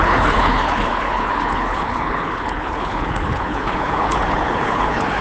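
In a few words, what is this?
vehicle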